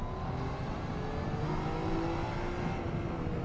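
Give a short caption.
Yamaha XSR900's inline three-cylinder engine running under way.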